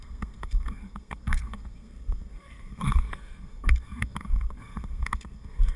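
Mountain bike rolling fast down a steep dirt trail: irregular clicks and knocks of the bike and camera mount rattling over bumps, over a low wind rumble on the microphone.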